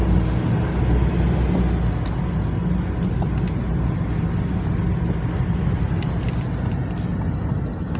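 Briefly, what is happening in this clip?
Car engine and road noise heard from inside the cabin while driving slowly, a steady low rumble.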